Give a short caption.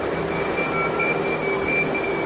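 A vehicle running, heard from on board.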